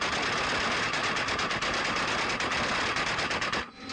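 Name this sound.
anti-aircraft gun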